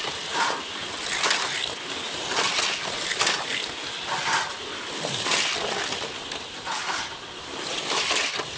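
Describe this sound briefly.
Matchbox Scorpion battery-powered toy cars running on a laminate floor: small electric motors whirring and plastic wheels rattling along.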